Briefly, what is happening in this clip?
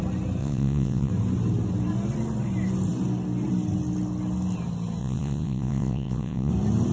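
Demolition derby cars' engines running and revving, their pitch rising and falling again and again as several cars push around the arena.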